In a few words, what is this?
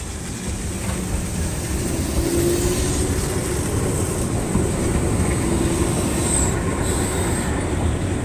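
electric train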